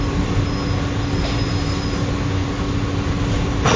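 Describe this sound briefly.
Inside a Kawasaki–CRRC Sifang C151A metro car.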